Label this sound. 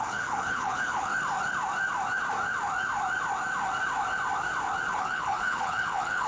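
siren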